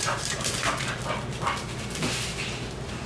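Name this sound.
dog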